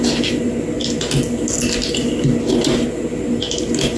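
A few faint clicks of .22 LR rounds being pressed into a Taurus TX22 magazine through a 3D-printed plastic loader, over near silence.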